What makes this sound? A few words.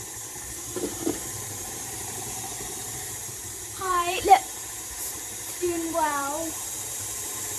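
stand mixer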